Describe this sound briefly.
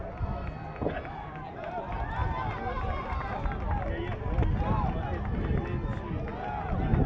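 Voices of players and spectators calling out at a softball game, indistinct and with some long held calls, over an uneven low rumble of wind on the microphone.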